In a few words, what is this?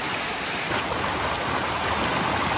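waterfall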